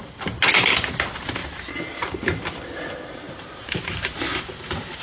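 Hands handling a rod guide and tape on a fishing rod blank: scattered rustles and light clicks, the loudest about half a second in.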